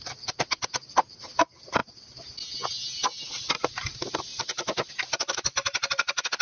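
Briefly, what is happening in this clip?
Green bamboo being cut and worked by hand with a blade: irregular chopping, scraping and knocking of bamboo.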